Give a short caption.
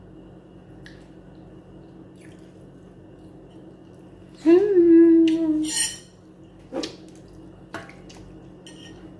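Small scattered clicks and taps of eating at a table, fingers picking at fried fish on a metal tray, over a steady low hum.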